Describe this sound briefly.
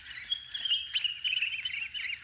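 A pack of African wild dogs (painted wolves) twittering: a dense, continuous chorus of short, high, bird-like chirps and squeaks from several animals at once.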